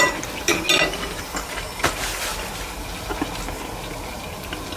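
Knife and fork clinking against a plate while cutting steak: a few sharp clinks in the first second and one more about two seconds in, then only faint scraping.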